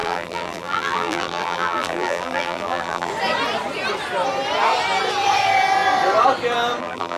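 Overlapping chatter of children's and adults' voices, no single speaker clear. About five seconds in, one voice draws out a long high call for over a second; it is the loudest sound.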